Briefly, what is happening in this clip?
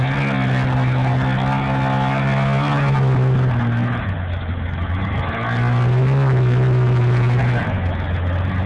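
John Deere Liquifire snowmobile's two-stroke engine running under throttle, opened up and eased off again and again.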